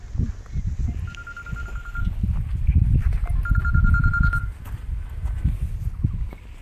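Wind buffeting the microphone in uneven gusts, loudest around the middle, with a rapid high-pitched trill heard twice, about a second each.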